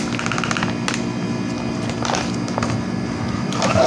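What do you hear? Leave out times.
Light clicks and taps of kitchen utensils being handled.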